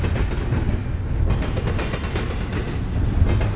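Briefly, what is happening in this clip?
Double-stack container train's well cars rolling past at speed.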